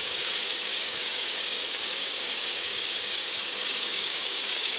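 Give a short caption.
Small whole fish deep-frying in hot oil in a steel wok: a steady sizzle throughout.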